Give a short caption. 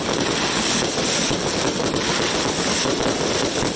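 Fireworks barrage: aerial shells bursting overhead in a dense, unbroken run of crackles and pops, steady in loudness throughout.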